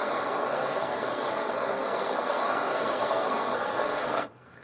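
Handheld gas torch lit with a click, then burning with a steady hiss for about five seconds before it is shut off abruptly, softening the end of clear plastic tubing with heat. A single sharp click follows about half a second later.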